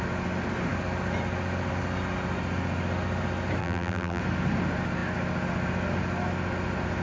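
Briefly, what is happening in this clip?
Caterpillar tracked excavator's diesel engine running steadily with a low, even drone as it holds a suspended load.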